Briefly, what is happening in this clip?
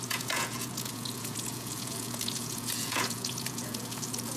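A5 wagyu striploin searing in its own fat in a cast-iron skillet.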